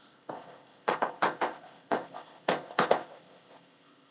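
Chalk writing on a blackboard: a series of short, sharp taps and strokes in quick clusters as a couple of words are written.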